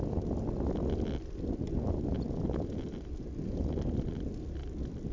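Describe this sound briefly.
Wind buffeting the microphone of a bike-mounted action camera while a road bike rolls along at speed, a loud, steady low rumble with the hum of tyres on asphalt.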